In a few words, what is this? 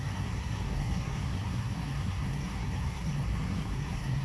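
level crossing alarm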